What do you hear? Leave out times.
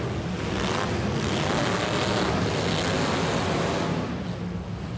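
Several demolition derby cars' engines running and revving together, swelling louder a few times.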